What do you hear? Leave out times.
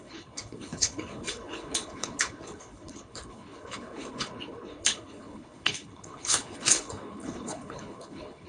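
Close-up eating sounds of a person chewing fried quail and rice by hand: wet mouth smacks and many short sharp clicks at an irregular pace.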